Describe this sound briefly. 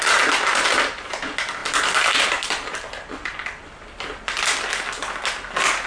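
Crisp chocolate-covered rice crackers crunching as they are chewed.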